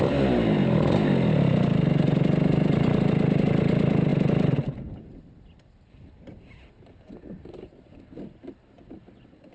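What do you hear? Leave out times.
Shifter kart engine running on track, its pitch rising and falling as it revs up and down.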